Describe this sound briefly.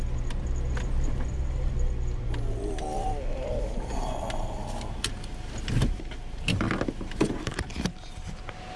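Suzuki Jimny JB64's small turbocharged three-cylinder engine running at low speed on a gravel forest track, heard from inside the cabin. The engine note rises and falls gently, over frequent clicks and knocks from stones under the tyres and the body jolting.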